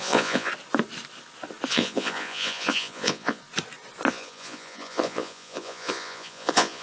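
Handling noise from a phone being set up and propped in place: irregular knocks, taps and rubbing as it is moved and repositioned, about a second or more apart.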